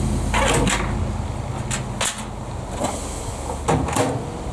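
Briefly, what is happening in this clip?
A handful of sharp clicks and taps, about five in all, as a gloved hand works the control panel of an old Breville microwave oven. A low background rumble fades out under them.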